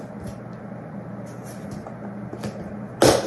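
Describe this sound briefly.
Cardboard box being opened by hand with a knife: a few sharp knocks and taps on the box.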